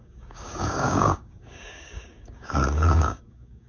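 A person making a rough, breathy noise twice, each time for about a second, to get a baby to laugh.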